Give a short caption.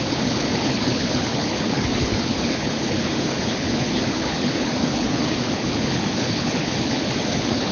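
A river rushing over and around boulders in shallow rapids: a steady, unbroken rush of water.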